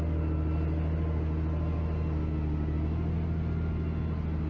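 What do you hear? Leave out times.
John Deere 8410's six-cylinder diesel engine running steadily under load, with a deep droning hum and fainter higher steady tones, while the tractor pulls a disc through corn stalks.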